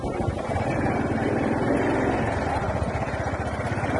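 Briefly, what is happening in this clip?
Steady engine rumble and road noise heard from a vehicle moving slowly along a street.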